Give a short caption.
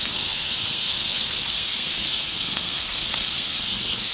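Mother cat purring while newborn kittens nurse, with scattered short, high rising-and-falling squeaks from the kittens, over a steady high hiss.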